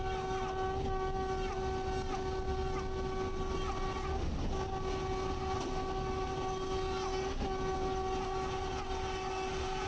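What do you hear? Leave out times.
WAP-5 electric locomotive's horn sounded almost continuously as one steady note with a few short breaks, heard from inside the cab over the steady rumble of the running locomotive and wheels.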